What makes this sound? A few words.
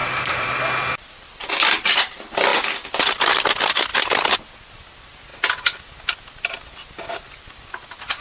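3D printer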